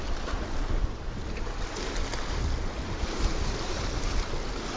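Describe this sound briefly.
Wind buffeting the microphone over choppy lake water lapping against a rocky shore: a loud, steady noise with no break.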